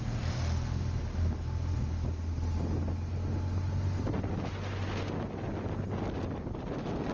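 A vehicle engine runs with a steady low drone under heavy wind buffeting on the microphone while moving along the road. The engine drone fades about four seconds in, leaving mostly wind noise.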